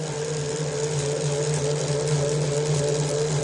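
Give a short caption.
Tacx Neo 2T direct-drive smart trainer and the bike's chain and cassette running steadily under hard pedalling, about 45 km/h at 440–460 watts, a steady whirring hum.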